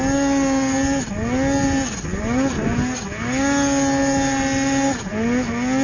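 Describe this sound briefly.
Turbocharged Polaris snowmobile's two-stroke engine revving hard in deep powder.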